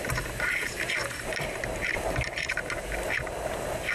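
Outdoor pedestrian-plaza ambience recorded on a handheld camera while walking: irregular knocks and footsteps with handling noise on the microphone, over a steady murmur of passers-by.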